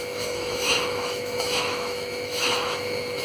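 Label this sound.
dough mixing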